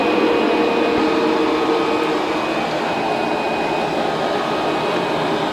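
VEREFA L11 Pro robot vacuum running on carpet at its maximum "super" suction setting: a steady whir with a thin high whine, and a lower hum that fades out about halfway through.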